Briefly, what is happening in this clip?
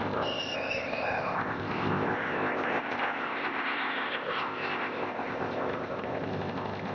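P-51 Mustang racer Strega taxiing, its Rolls-Royce Merlin V-12 running at low power as a steady hum, with crowd voices and a few high whistles over it.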